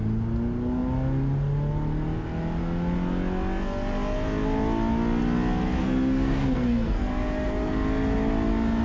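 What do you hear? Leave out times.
2001 Honda S2000's F20C four-cylinder engine under acceleration, its pitch climbing steadily through a gear.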